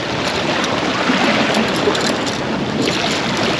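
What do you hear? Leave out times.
Waves washing and splashing against the jetty rocks, with wind buffeting the microphone, a steady rushing noise throughout.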